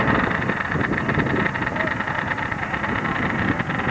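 Snowmobile engines running steadily in the staging area, with people's voices talking over them.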